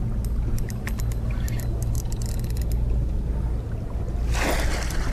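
Water splashing as a hooked smallmouth bass is brought to a landing net beside a boat, with scattered small splashes and clicks early on and a louder splash about four and a half seconds in as the fish is netted. A steady low rumble runs underneath.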